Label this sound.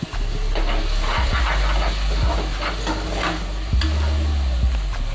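frying food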